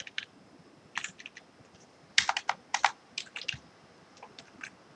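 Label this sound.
keyboard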